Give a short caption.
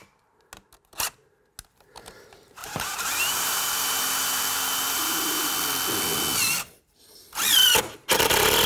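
DeWALT cordless drill driving screws through the bottom track of a vinyl double-hung window.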